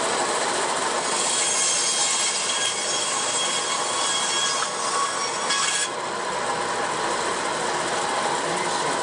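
Benchtop band saw running, its blade cutting through a halibut head, skin and bone. The cutting is harsher and hissier from about one to five and a half seconds in, then settles to a steadier running sound.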